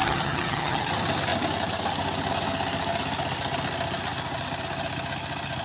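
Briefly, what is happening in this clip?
Two-wheel power tiller's single-cylinder diesel engine running steadily under load while the rotary tiller churns dry soil.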